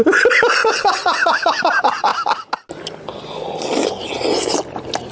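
A man laughing in quick repeated bursts for the first half. After a short break, a man slurps and chews a hot fish slice from a bowl.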